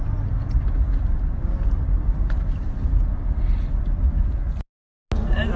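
Car driving at highway speed, heard from inside the cabin: a steady low road-and-engine rumble that drops out abruptly for a moment near the end.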